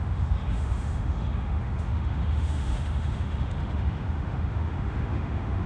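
Small birds chirping, with one giving a rapid trill of about ten notes a second for roughly two seconds, a couple of seconds in, over a steady rushing outdoor background noise.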